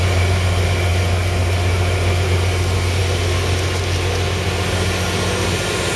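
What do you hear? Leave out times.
Amtrak California double-deck passenger cars rolling slowly past, with a few clanks and a thin wheel squeal.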